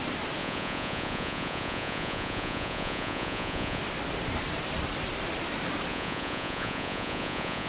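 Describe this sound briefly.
Waterfall rushing steadily close by, an even wash of falling water at constant level.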